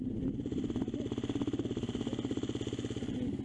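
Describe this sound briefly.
Off-road trail motorcycle engine running with a fast, even firing beat.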